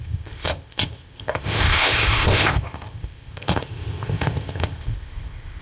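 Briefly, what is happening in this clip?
Rustling handling noise with a few sharp clicks and knocks.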